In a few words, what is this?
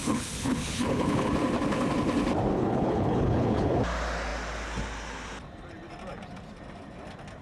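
steam locomotive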